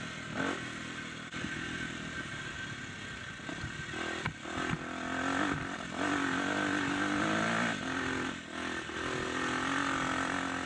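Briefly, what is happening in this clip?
Dirt bike engine running under load while being ridden, revving up and down as the rider works the throttle.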